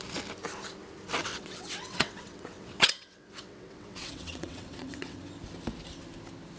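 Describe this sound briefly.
Metal flathead screwdriver scraping and clicking against a metal bicycle rim as it is slid around between rim and tire to lever the tire bead off. The clicks and scrapes come irregularly, some sharp and loud.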